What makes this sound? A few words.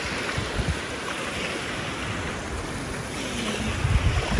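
wind and waves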